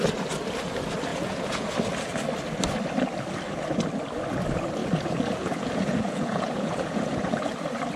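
Steady noise of moving water, with scattered faint small ticks and splashes.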